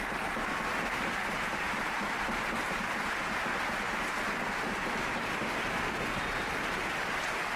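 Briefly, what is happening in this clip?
Large concert audience applauding, a dense, steady clapping that holds at an even level throughout.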